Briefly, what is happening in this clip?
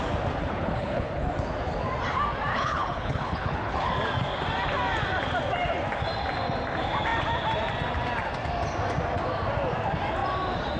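Volleyballs being hit and bouncing on a hardwood gym floor, with many overlapping voices of players and spectators.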